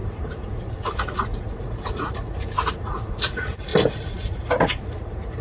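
Sips of juice, then scattered small clicks and taps of drinking glasses and tableware handled on a table. The loudest is a sharp knock about four seconds in.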